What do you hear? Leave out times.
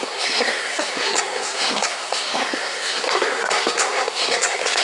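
Footsteps crunching through snow: an uneven run of soft crunches and clicks.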